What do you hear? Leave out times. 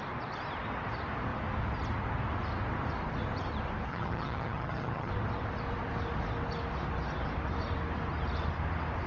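Outdoor ambience: a steady wash of background noise with birds chirping now and then.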